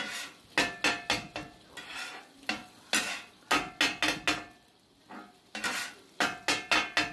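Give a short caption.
Kottu roti being chopped on a hot flat-top griddle with two metal blades: rapid, rhythmic clanging strikes in quick bursts, metal ringing on metal, over a steady sizzle.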